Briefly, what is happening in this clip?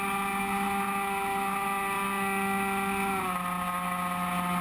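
Electric motor and propeller of an FPVRaptor model plane, heard from the camera on the airframe: a steady whine whose pitch steps down and back up several times as the throttle is eased and opened in flight.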